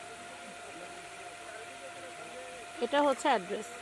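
Steady background murmur of a shop with faint distant voices and a thin steady hum; about three seconds in, a person's voice speaks loudly for under a second.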